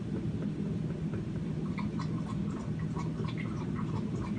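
Dry-erase marker squeaking and scratching on a whiteboard in many short quick strokes as coil windings are drawn, most of it from about two seconds in, over a steady low hum.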